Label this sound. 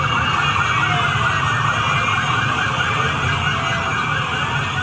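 police siren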